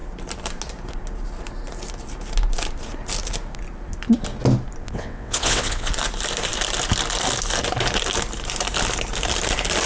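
Thin glossy plastic bag crinkling and rustling as hands work it open and reach inside, the crinkling growing denser and more continuous in the second half, with a soft knock about four and a half seconds in.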